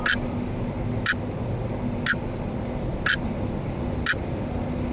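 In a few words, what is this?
ticking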